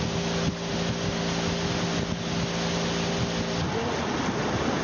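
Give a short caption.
Motorboat engine running with a steady hum over the rush of water and wind on the microphone.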